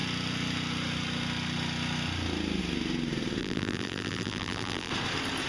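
Portable generator's Briggs & Stratton-built engine running steadily, then switched off about two seconds in and sputtering as it slows, fading away near the end.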